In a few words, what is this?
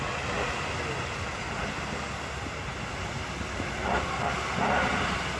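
truck engine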